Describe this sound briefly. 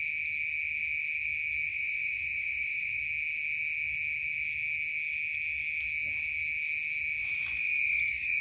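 Night insect chorus: several steady, high-pitched trills at different pitches, one much stronger than the rest. A low rumble runs underneath.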